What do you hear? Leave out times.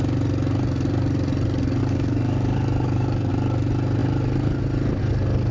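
ATV (quad) engine running at an even, steady speed while the machine is ridden along.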